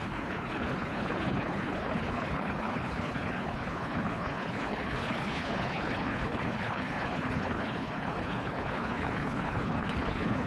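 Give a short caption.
Berlin S-Bahn electric train approaching a station platform.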